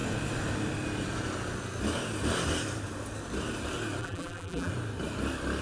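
Honda motorcycle engine running at low speed in slow traffic, under steady road and traffic noise, with a brief louder swell about two seconds in.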